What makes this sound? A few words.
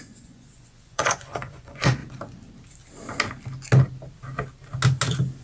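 battery connector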